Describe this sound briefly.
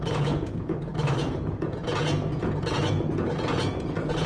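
Manual single-punch tablet press (MKS-TBL11) being worked by hand.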